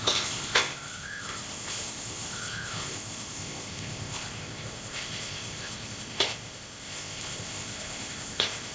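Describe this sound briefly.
Chicken gizzards frying in hot coconut oil in a steel wok: a steady sizzle with sharp clinks and scrapes as a metal slotted spoon stirs them against the pan.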